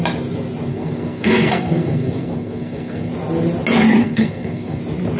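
Metal spoon scraping and knocking against a kadhai as cooked cauliflower curry is spooned out into a bowl. There are three strokes, the loudest about three and a half seconds in.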